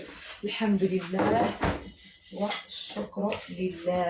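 Kitchen dishes and utensils clattering, with one sharp knock a little before halfway, under low murmured speech.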